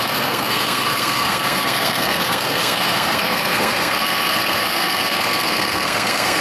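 Fire hose spraying water in a steady rush, over the steady running of a fire engine's pump.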